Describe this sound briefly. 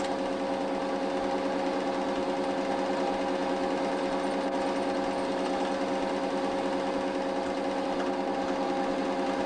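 An 8mm cine film projector running steadily: a constant mechanical whir with a fast, even rhythm and a fixed hum, unchanged throughout.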